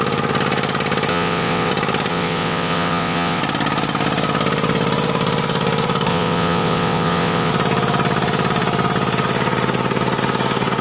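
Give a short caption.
Engine of a mobile circular sawmill running steadily, driving a large circular saw blade that rips sentang timber into boards.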